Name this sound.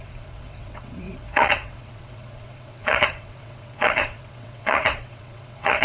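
staple gun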